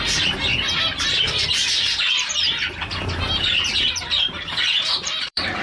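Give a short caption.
Gouldian finches and star finches calling: a dense, continuous stream of short high chirps and tweets, many overlapping.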